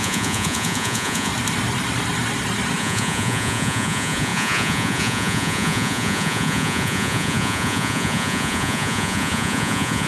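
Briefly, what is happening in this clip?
Home-built magnet-motor rig running: a small DC starter motor spins the magnet crankshafts and flywheel, making a steady low mechanical hum.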